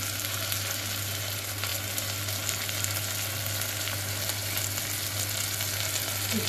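Onions, tomatoes and spices frying in hot oil in a stainless-steel pressure cooker: a steady sizzle with fine crackles, over a low steady hum.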